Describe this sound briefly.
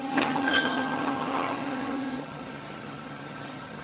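Electric tracked mini loader running: a steady electric hum throughout.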